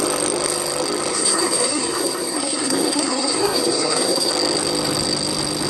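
Bench grinder running steadily while a steel lathe tool blank is ground against its wheel: a steady high whine over the hiss of grinding.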